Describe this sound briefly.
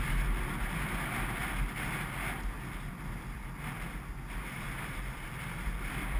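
Wind buffeting the camera microphone over the hiss and scrape of skis sliding on packed snow during a downhill run.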